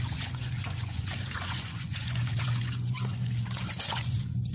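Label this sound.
water splashing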